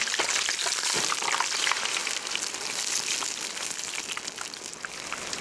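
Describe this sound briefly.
Fish frying in hot oil in a pan: a loud, steady sizzle with spitting crackles that swells and eases several times, with a few sharp clicks.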